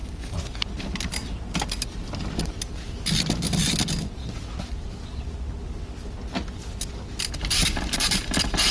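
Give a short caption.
Hand tools and small metal engine parts clinking and rattling in several bursts.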